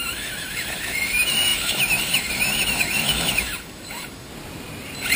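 Electric motor and gear drive of a Traxxas Summit RC crawler whining, its pitch wavering up and down with the throttle as it climbs. The whine cuts out about three and a half seconds in for roughly a second and a half, then picks up again.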